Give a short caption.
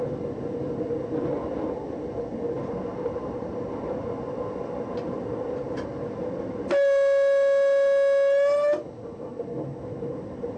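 DB class 628 diesel multiple unit running along the line, heard from the driver's cab: steady running noise with a constant hum.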